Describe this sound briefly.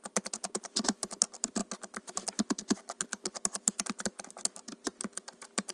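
Typing on a MacBook keyboard.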